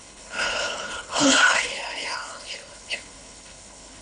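A woman whispering a few breathy words for about two seconds, starting about half a second in. Two faint clicks follow near the three-second mark.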